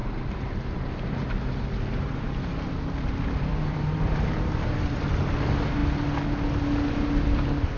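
Single outboard motor on a Key West 219 FS center-console boat running at planing speed, its steady engine note stepping up a little about halfway through, over the rush of hull spray and wake.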